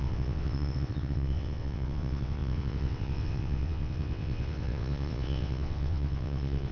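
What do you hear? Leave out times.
Slow, dense city traffic of scooters, motorcycles and cars heard from a moving two-wheeler, with a steady low engine-and-road rumble.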